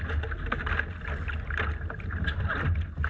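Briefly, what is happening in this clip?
Wind buffeting a deck-mounted camera microphone on a Laser sailing dinghy, with water splashing and slapping against the hull in frequent sharp slaps over a steady rumble.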